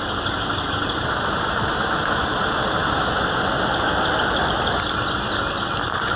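Steady outdoor background noise, with a few faint high chirps in quick groups of three and a brief soft knock near the end.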